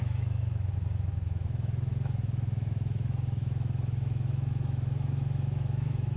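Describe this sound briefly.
Small motorcycle's engine running under way, heard from the rider's seat, with its note stepping up and down several times as the rider works the throttle.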